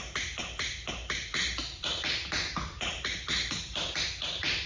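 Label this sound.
tap shoes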